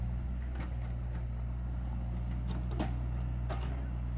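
Tatsuo JP80-8 excavator's diesel engine running steadily under load while the bucket digs soil. There are a few sharp knocks and clanks from the digging, the loudest a little over two and a half seconds in.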